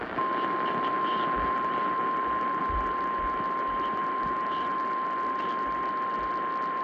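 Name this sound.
alert tone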